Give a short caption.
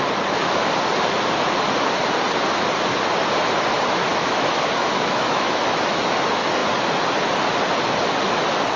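Mountain stream rushing over and between boulders in shallow rapids: a steady, even rush of water.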